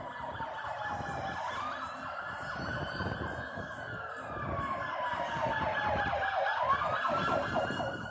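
Emergency vehicle siren wailing, its pitch falling slowly and then sweeping quickly back up, twice, growing louder through the second sweep, over a low rumble of vehicle engines.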